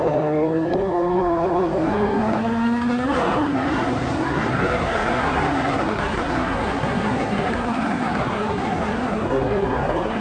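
Kawasaki Z900's inline-four engine under hard acceleration, heard from the rider's seat. Its pitch climbs for about four seconds, a quick gear change follows, and then it holds and falls away as the bike slows, with wind noise over the microphone.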